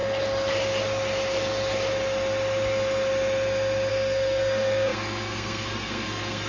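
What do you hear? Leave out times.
Vacuum cleaner running steadily, a high whine over its motor noise.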